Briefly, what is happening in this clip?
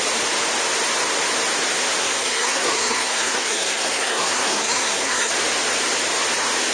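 Zenith STOL CH750 light aircraft in low, level flight: a steady rush of wind over the outside-mounted camera, with the engine and propeller running steadily underneath.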